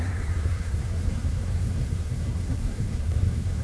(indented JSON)
{
  "title": "Old airport, Taavi Tulev, Summernight",
  "latitude": "59.53",
  "longitude": "26.29",
  "altitude": "43",
  "timezone": "Europe/Berlin"
}